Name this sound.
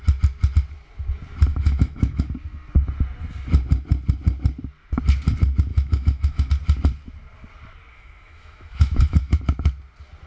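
airsoft gun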